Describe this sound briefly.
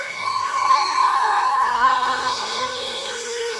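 Fire engine mechanical sirens wound up and left to coast down.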